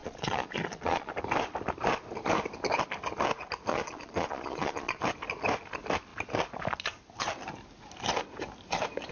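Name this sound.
eating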